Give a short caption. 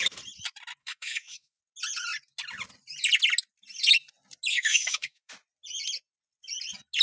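Budgerigars chirping and chattering in quick short calls, several birds at once.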